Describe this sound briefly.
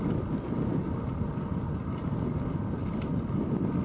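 Wind rush and road rumble from a road bicycle in motion, heard through a handlebar-mounted action camera.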